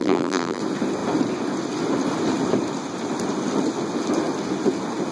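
Large hailstones, about an inch and a half across, pelting a house and the ground in a dense, steady clatter of hits, with a few sharper knocks standing out.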